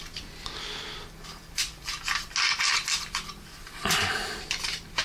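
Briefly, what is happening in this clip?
Hand-handling clicks and knocks of hard plastic and metal parts as a 3D scanner is unscrewed from its small ball-head mount.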